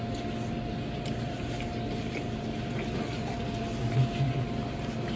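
Steady restaurant room tone: an even low hum with a thin steady tone over it and scattered faint clicks, and a brief low sound about four seconds in.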